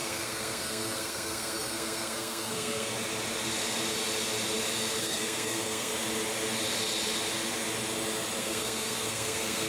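Steady rushing air from an electric blower fan, with a low hum of a few steady tones underneath; it grows slightly louder about three seconds in.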